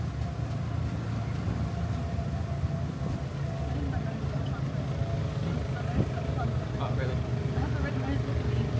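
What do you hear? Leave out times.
Ride inside an open-sided electric tricycle (e-trike).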